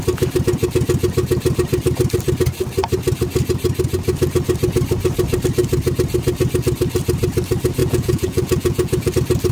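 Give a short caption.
Outrigger fishing boat's inboard engine idling, a steady, rapid putter that holds even throughout.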